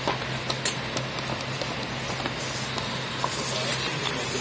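Screwdriver turning a Phillips screw out of a plastic motorcycle cover: faint, scattered clicks and scrapes of the tool in the screw head, with a quick run of sharper clicks near the end. A steady low hum runs underneath.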